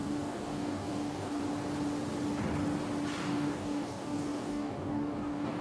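Anyang C86Y-250 fully hydraulic die forging hammer standing by with its hydraulics running: a steady hum that pulses about twice a second under loud workshop noise, with a brief hiss about three seconds in. The ram does not strike.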